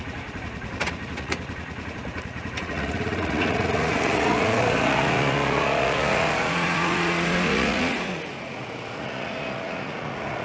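Polaris Ranger 1000 side-by-side's twin-cylinder engine running, then revving up with rising pitch as the machine pulls away in low range on its new 6-inch portal gear lift. The engine eases off about seven and a half seconds in, and the sound drops to a lower, steady level as the machine moves off.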